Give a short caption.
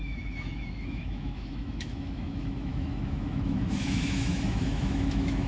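Train rumbling along at a station.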